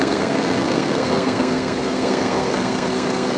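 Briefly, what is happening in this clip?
Triumph Daytona 675's three-cylinder engine at track speed, with road and wind noise.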